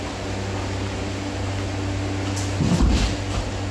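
A single dull thump about three seconds in, with a few faint rustles and clicks around it: bare feet and bodies of two grapplers shifting and landing on foam mats during a jiu-jitsu drill. Under it runs the steady low hum of a floor fan.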